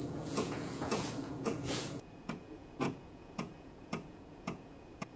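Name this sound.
floppy drive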